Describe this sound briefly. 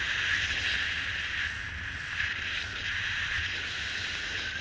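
Airflow rushing over a helmet-mounted camera during flight under an open parachute canopy.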